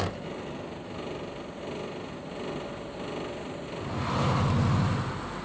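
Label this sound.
vending machine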